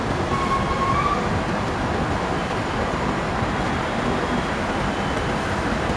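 EMD WDP4-class diesel locomotive's 16-cylinder two-stroke engine working under load as the train climbs a gradient: a steady, dense running sound. A short faint high tone sounds about half a second in.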